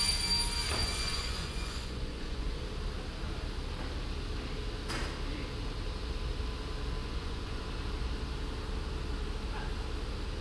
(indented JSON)
{
  "title": "haan, böttinger str, fa mohr, holzzuschnitt",
  "latitude": "51.19",
  "longitude": "7.00",
  "altitude": "136",
  "timezone": "GMT+1"
}